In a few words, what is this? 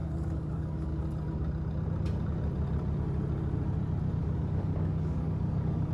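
tractor engine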